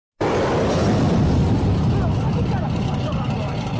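Loud, rough running noise of a fishing boat's engine at sea, cutting in abruptly about half a second in and easing slightly after.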